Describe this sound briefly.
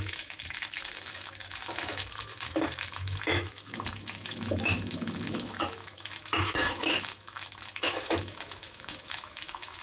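Metal spoon scraping and clinking against a metal kadai while stirring dried red chillies, dals and seeds frying in a little oil, with a soft sizzle underneath. The knocks of the spoon on the pan come irregularly over the sizzle.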